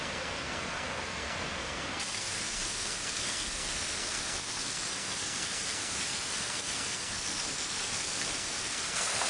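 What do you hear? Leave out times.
Steady rushing noise of fast-flowing water, with no distinct events.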